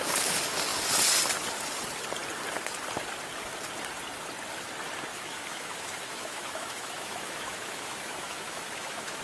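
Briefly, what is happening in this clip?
Steady outdoor background hiss with a few sharp clicks.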